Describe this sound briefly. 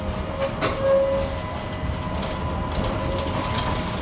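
Tram running along its rails: a steady low rumble with a constant whine over it, and a few sharp clacks from the wheels on the track.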